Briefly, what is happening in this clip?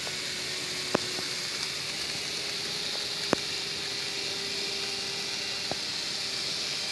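N scale model freight train running.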